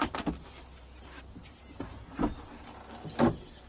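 Engine hatch on a fiberglass boat deck being handled: a few scattered knocks and clunks, the loudest about three and a half seconds in.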